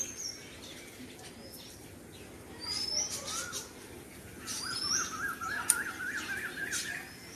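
Birds calling: a short, high, rising whistle repeated every few seconds, and a rapid warbling call for about two and a half seconds past the middle.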